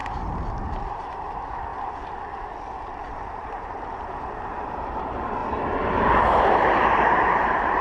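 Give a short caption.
Wind rushing over a chest-mounted action camera's microphone and tyre noise from a bicycle riding along a paved road, a steady noise that swells and fades.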